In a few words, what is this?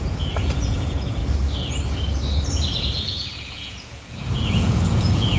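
bird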